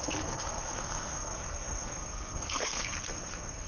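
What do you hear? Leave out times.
A hooked spotted bass thrashing and splashing in shallow creek water while a hand reaches in to grab it, with sloshing water.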